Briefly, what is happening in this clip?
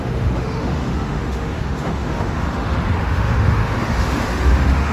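Road traffic: cars passing close by one after another in a steady rumble.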